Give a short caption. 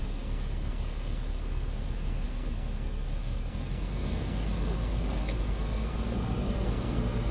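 Light single-engine propeller aircraft heard from inside the cockpit while landing on a grass strip: steady engine drone and airflow noise.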